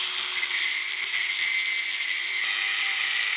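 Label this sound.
angle grinder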